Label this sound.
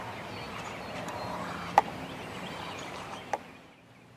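ambience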